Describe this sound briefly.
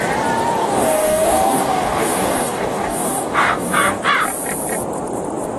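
Several birds calling and chirping, with short rising and falling whistled notes, over a high, pulsing insect hum.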